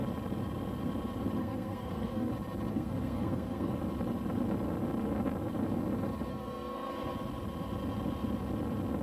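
UH-1H Huey helicopter in flight: steady engine and rotor noise heard from inside the cabin.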